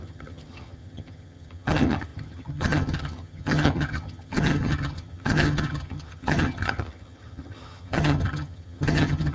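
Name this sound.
dirt bike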